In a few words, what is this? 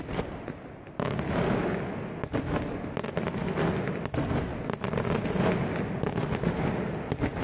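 fireworks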